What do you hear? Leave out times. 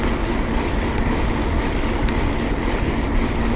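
Steady rushing wind and road noise from a moving bicycle, with a low rumble of wind buffeting the clip-on microphone.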